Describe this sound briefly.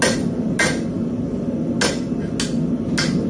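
Hammer blows on hot steel over an anvil, bending a hoof pick.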